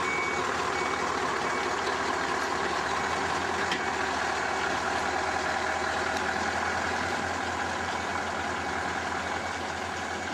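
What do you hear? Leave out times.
Heavy lorry diesel engines running in a yard.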